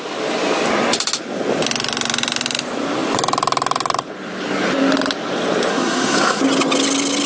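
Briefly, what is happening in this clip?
Wood being worked by hand: the rasping strokes of a folding pruning saw cutting through a thin pole, among knocks and scrapes of logs being handled. The sound changes abruptly several times.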